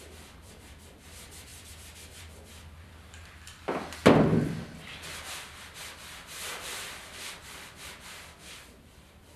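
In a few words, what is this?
stud welder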